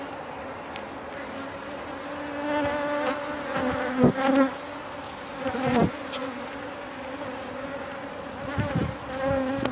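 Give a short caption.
Honeybees buzzing around an opened hive, a steady hum that swells loud whenever bees fly close. Several sharp knocks and scrapes come from the metal hive tool working the wooden frames.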